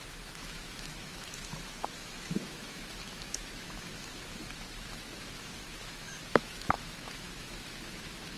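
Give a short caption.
Steady rain falling through the woods, with scattered sharp ticks of single drops landing close by.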